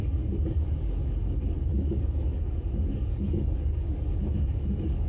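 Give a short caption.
Passenger train running at speed, heard from inside a carriage: a steady, loud, low rumble of the wheels on the rails.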